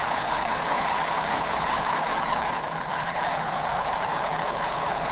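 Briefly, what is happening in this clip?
Caterpillar 980C wheel loader's diesel engine running steadily.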